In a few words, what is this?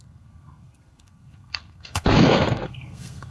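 gunshot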